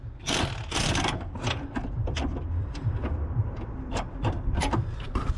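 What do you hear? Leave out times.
Metal hand tools clanking and scraping against a van's gearbox and underbody during clutch replacement work: irregular sharp knocks and clinks with scraping between them.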